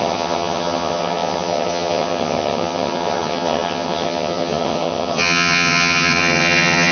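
Steady arena crowd noise, then, near the end, a loud arena buzzer sounds for about two seconds and cuts off abruptly, with a man's voice over it.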